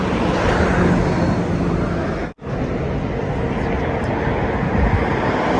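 Road traffic noise dominated by a city bus passing close by, its engine humming low over tyre and road noise. The sound cuts out briefly about two and a half seconds in.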